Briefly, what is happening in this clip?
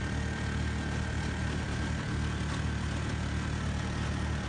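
Engine of the vehicle being ridden in, running at a steady pace with a constant low drone and road noise, heard from on board while it travels down the highway.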